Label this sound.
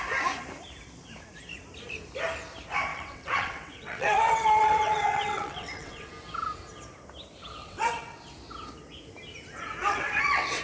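rooster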